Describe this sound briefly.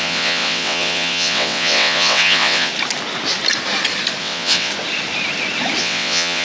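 Water trickling and sloshing around a kayak, with scattered light clicks and knocks.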